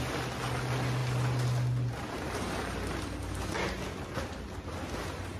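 Steady rustling as the privacy shade and its carrying case are handled and unfolded, with one sharp click about three and a half seconds in. A low hum runs underneath and stops about two seconds in.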